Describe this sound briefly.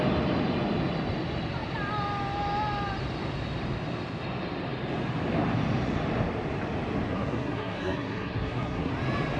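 Boeing 777-300ER's GE90 jet engines on final approach: a steady rumble that grows louder, swelling as the airliner flies past and touches down.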